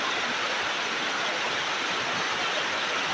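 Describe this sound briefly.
Waterfall: a steady, even rush of falling water, hissy and bright, with no change in level.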